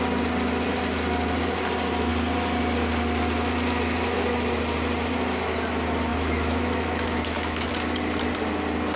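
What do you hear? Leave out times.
Forest harvester's diesel engine and hydraulics running steadily under load as the harvester head grips and handles a tree.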